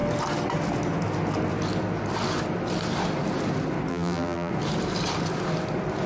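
Hands tossing and mixing raw potato sticks through a wet flour-and-water batter in a steel plate, the batter-coated potatoes moving against each other and the metal, over a faint steady hum.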